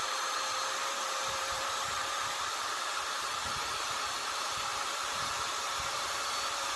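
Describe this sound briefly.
Makita RT0700 trimmer's electric motor running steadily at full speed with a whine.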